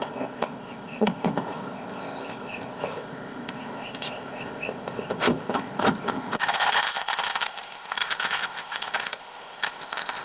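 Scattered light clicks and taps of a screwdriver and small screws being handled against plastic dash trim, with one sharper knock about five and a half seconds in. A low background hum drops out abruptly about six and a half seconds in, after which the clicks come thicker and lighter.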